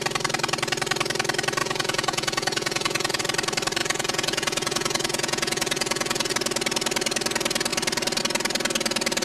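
Light aircraft engine running steadily at constant power, an even drone with a fast pulsing.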